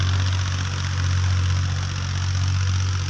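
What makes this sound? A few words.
tractor engine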